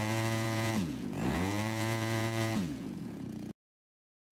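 EME 70 twin-cylinder two-stroke petrol engine with port-matched mufflers, driving a propeller on a test stand. It is revved up and held at high throttle twice, with a brief drop between, then falls back to a lower idle. The sound cuts off suddenly near the end.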